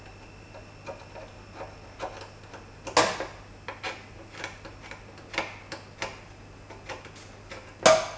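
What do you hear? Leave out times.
Back edge of a butter knife scraping paint off a hard green plastic toy part.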